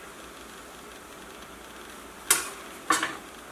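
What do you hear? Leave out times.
A handful of sharp clinks and knocks as a kitchen knife is laid on a wooden cutting board and a small glass bowl is picked up and set down on the countertop.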